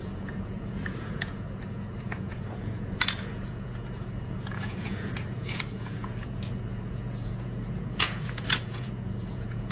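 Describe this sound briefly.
Plastic clicks and scraping as the back cover of a battery-powered video doorbell is worked off by hand.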